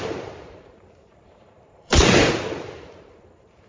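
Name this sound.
gunshot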